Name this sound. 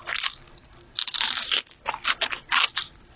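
chewing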